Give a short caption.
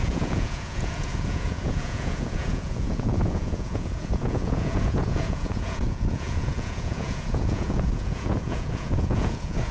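Old farm tractor engine running steadily at road speed close by, mixed with wind rushing over the microphone of a moving bicycle.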